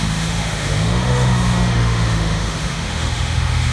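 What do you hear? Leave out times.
Side-by-side UTV engine revving hard under load as it drives up sand dunes, its pitch climbing and dropping with the throttle.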